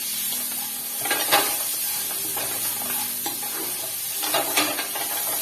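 Garlic, onions and tomatoes sizzling in oil in a nonstick wok while a spatula stirs them, with a few louder scrapes of the spatula against the pan, the strongest about a second in.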